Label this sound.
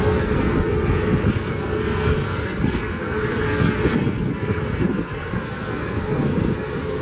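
jet airliner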